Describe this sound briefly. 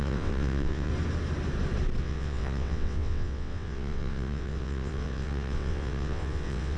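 Toyota LandCruiser 76 Series engine working under load as it crawls up a steep, rocky bush-track hill with both diff lockers engaged, its note rising and falling with the throttle.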